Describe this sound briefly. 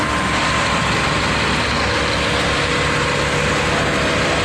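Tractor diesel engines running steadily under heavy load while hauling an overloaded sugarcane trailer.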